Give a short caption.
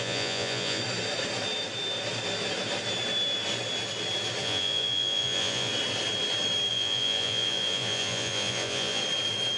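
MiG-15 jet fighter's centrifugal-flow turbojet running in flight: a steady high whine over a rushing noise. The whine sinks slowly in pitch throughout, as the engine eases back while the jet descends toward a runway.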